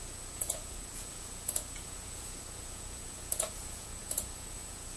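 A computer mouse clicked four times at uneven intervals, over a faint steady electrical hum.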